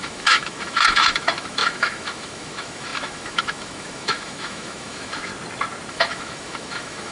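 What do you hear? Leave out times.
Sharp pops and clacks of foam-dart Nerf blasters in a shootout.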